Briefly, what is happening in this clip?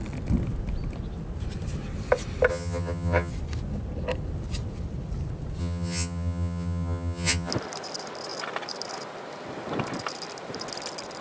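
Small metallic clicks and knocks of a bolt and tools being handled.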